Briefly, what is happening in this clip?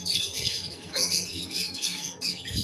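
Small caged birds chirping continually in quick overlapping bursts.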